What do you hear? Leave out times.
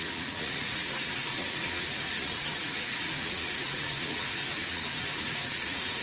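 Water running steadily from a tap, an even rushing that does not change.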